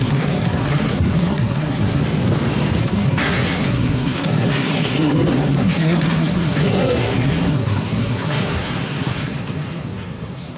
Jacob-und-Wilhelm-Grimm-Zentrum, Campus Mitte, Berlin, Deutschland - Grimm-Zentrum, Berlin - library reading room ambience
Grimm-Zentrum, Berlin - library reading room ambience. [I used the Hi-MD recorder Sony MZ-NH900 with external microphone Beyerdynamic MCE 82]